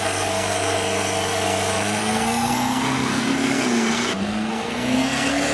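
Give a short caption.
Diesel drag-racing pickup's engine running hard, its pitch climbing slowly.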